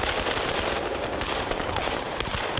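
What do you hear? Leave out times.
Heavy machine-gun fire: many overlapping shots in rapid succession.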